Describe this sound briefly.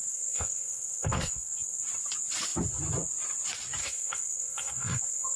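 Steady high-pitched insect chorus, with scattered knocks and thuds of heavy ulin (Borneo ironwood) boards being lifted, shifted and set down against each other.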